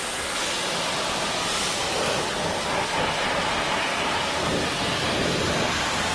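Pressure washer spray hitting a car's alloy wheel and tyre: a steady hiss of water.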